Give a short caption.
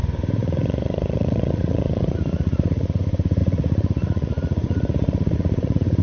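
Royal Enfield Bullet's single-cylinder engine running under way, with a steady, even beat of firing pulses.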